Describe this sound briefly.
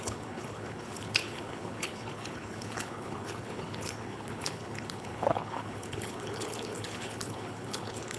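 Close-miked eating sounds of a person eating rice and dal by hand: chewing and lip smacks, with scattered sharp clicks over a faint steady hiss.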